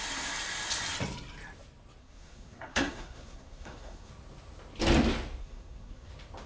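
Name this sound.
water tap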